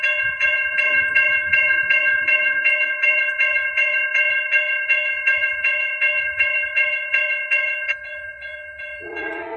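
Railroad crossing bell ringing at about three strikes a second while the gate arm comes down, dropping much quieter about eight seconds in. Near the end a CSX locomotive's horn starts sounding, a chord of several notes.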